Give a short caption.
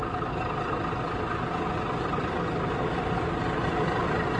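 Diesel shunting locomotive's engine running and growing steadily louder as it approaches.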